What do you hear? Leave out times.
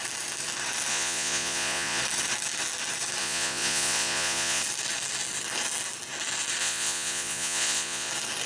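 Stick welding arc of a 6010 electrode crackling steadily as a downhill hot pass is run on steel pipe.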